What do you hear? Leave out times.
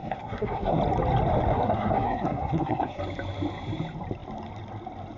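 Scuba diver's regulator breathing heard underwater.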